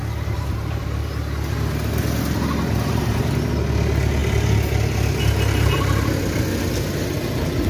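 An engine running steadily at idle: an even low rumble with no change in pitch.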